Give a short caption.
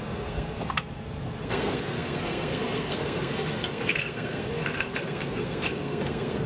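Light metallic clicks and taps of small clamp hardware being handled and tightened on a CNC router's aluminium bed, over a steady rushing noise with a low hum.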